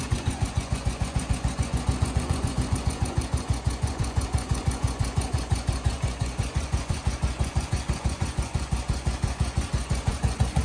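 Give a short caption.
A 1961 Royal Enfield Bullet 350's single-cylinder four-stroke engine idling slowly with an even, regular beat, its idle turned down at the idle screw of the freshly restored AMAL 375 Monobloc carburettor.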